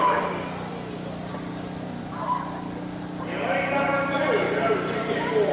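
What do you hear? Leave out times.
Indistinct voices of people talking close by, in a few short stretches, over a steady low hum.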